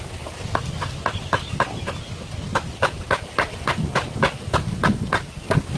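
Repeated sharp knocks of a hand tool striking, about three a second, starting about a second in.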